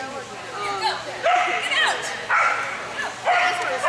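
Corgi barking several times in quick, sharp yips about a second apart while running an agility course, starting about one and a half seconds in.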